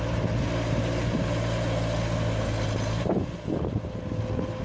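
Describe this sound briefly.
Bobcat 753C skid steer's Kubota V2203 2.2-litre four-cylinder diesel running while the machine drives.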